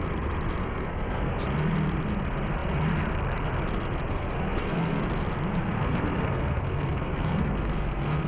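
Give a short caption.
Steady engine and road noise of a moving vehicle, a dense rushing noise over a low rumble that swells and eases slowly.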